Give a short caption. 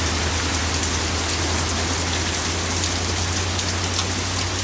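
Heavy downpour of rain falling on a wooden deck: a steady hiss with scattered nearer drops and a low, even rumble underneath.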